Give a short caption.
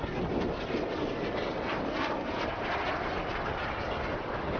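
Red Arrows BAE Hawk T1 jet flying past, a steady rushing jet-engine noise.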